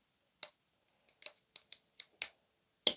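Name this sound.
clicks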